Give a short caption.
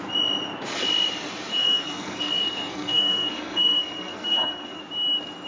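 Deutsche Bahn passenger train doors closing.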